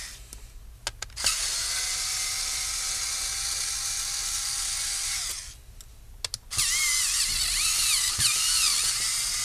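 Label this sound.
electric screwdriver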